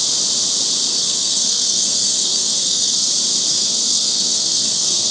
Cloud Cave, Xuhui, Shanghai, China - Cicada Concert
It's summer. And with it comes the deafening sound of Cicadas. Without it, it would not be summer. At least not here, not now.